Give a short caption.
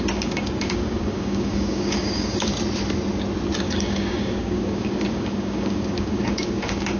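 Irregular light clicks and scrapes of a hook pick and tension tool working the pins of a pin-tumbler lock, over a faint steady hum.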